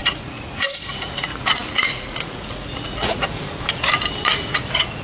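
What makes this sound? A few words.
dishes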